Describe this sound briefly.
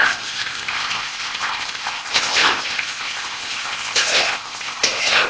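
Sliced spiny gourd sizzling in hot oil with mustard seeds in a metal kadhai, stirred with a spatula: a steady sizzle with about five louder scraping swells as the pieces are turned.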